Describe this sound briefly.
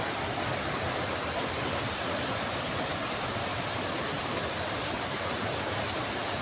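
A stream rushing steadily over rocks: an even hiss with no distinct events.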